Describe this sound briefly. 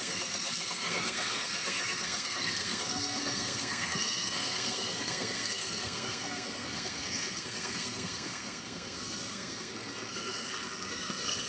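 Small saddle-tank steam locomotive running along the track with a loud, steady hiss of escaping steam.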